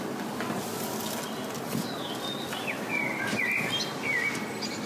inner city Krefeld, Deutschland - mobile ice cream shop
...tried to catch the sound of the – mobile ice cream shop – coming up abruptly everyday in summertime, giving people a homelike feeling...recorded through the open window of a flat, using an iphone.